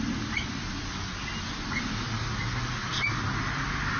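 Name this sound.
bird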